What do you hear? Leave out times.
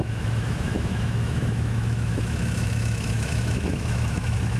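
Bugatti Veyron Grand Sport Vitesse's quad-turbocharged W16 engine idling with a steady low hum.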